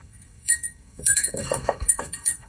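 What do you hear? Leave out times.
Small metallic clicks and clinks from a steel ingot mold being handled and set down.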